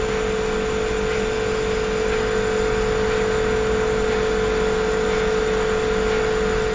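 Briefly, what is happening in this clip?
Steady electrical hum, one unchanging tone over a faint hiss; no crochet hook or yarn sounds stand out.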